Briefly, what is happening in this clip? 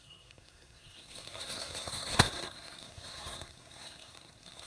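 Thin clear plastic bag crinkling as it is handled, in two faint bursts of rustling.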